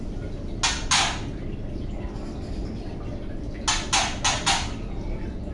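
Caged white-rumped shama giving short, harsh, noisy calls: two about half a second in, then a quick run of four about three and a half seconds in.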